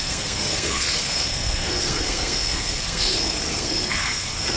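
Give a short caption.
Cow being milked by hand, milk squirting into a steel pail, with a few soft irregular clicks.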